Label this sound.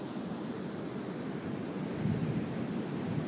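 ocean surf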